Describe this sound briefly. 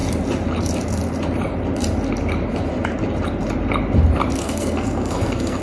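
Close-miked chewing and biting of crispy fried chicken wing, with faint scattered crunches.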